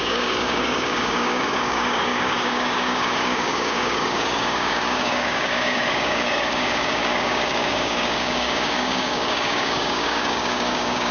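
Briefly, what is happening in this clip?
Ryobi full-crank two-stroke string trimmer engine running.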